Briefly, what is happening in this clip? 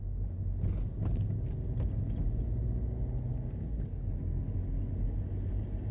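Opel ecoFLEX car engine running, heard inside the cabin as a steady low rumble.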